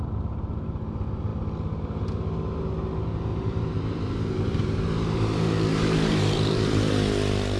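Yamaha Aerox 155 scooter's single-cylinder engine running steadily under way. A rising hiss of wind and road noise grows louder from about halfway through.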